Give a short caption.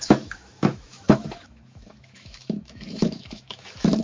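Hands working on engine parts: irregular metal clicks, taps and clatter of parts and tools being handled and fitted.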